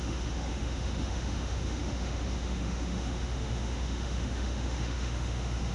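A large engine running steadily, a constant low rumble with a haze of noise above it.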